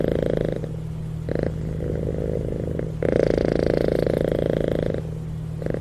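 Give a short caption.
Kitten purring steadily, the purr swelling and easing with its breathing.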